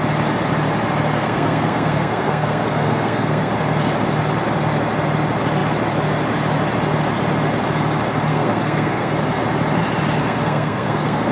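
Crane engine running steadily under a lift, with a regular low throb of about two pulses a second.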